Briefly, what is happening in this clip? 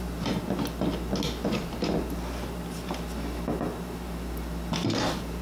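The trigger of a one-handed bar clamp clicking several times as it is squeezed tight on an epoxied hickory handle and copper tube, with a few more clicks a little later.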